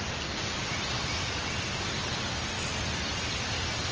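Steady outdoor background noise: an even hiss with a faint low hum underneath, no distinct events.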